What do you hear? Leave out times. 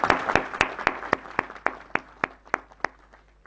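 Audience applause dying away.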